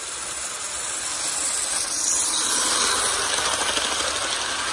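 HO-scale model train running on the layout track: the steady rushing whir of its wheels and motor, which swells as the boxcars pass close by about two to three seconds in and then eases off slowly.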